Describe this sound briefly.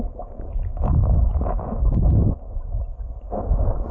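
Muffled underwater rushing and knocking of a river, heard through a camera held underwater while someone wades in boots over a stony bed.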